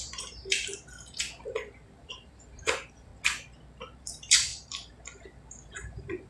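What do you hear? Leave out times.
Close-up eating by hand.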